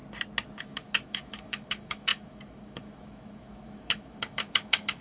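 Metal pins of a small DIP integrated-circuit chip tapping on a paper-covered surface as fingers walk it along: a run of light, irregular clicks, coming faster near the end.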